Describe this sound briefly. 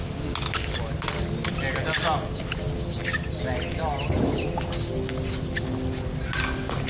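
Sharp cracks of a woven sepak takraw ball being kicked during a rally.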